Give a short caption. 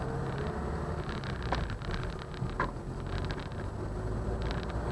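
Car engine and tyre noise heard from inside the cabin, growing louder as the car picks up speed on a straight lane.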